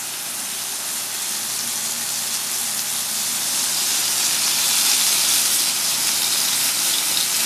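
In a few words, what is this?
frying fish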